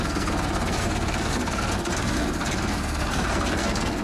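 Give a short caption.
Ford 3600 tractor's three-cylinder engine running steadily while the tractor drives along, heard from the driver's seat.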